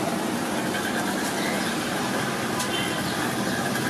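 Steady roar of busy street traffic, with indistinct voices mixed in.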